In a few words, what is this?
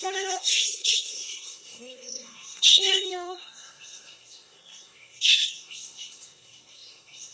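budgie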